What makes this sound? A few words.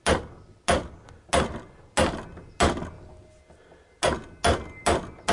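hammer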